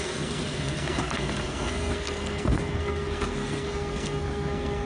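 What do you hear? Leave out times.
HP LaserJet M15w laser printer printing a test page.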